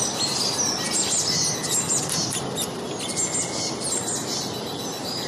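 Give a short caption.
Small songbirds chirping and singing, with many quick high calls and trills overlapping, over a steady background hiss.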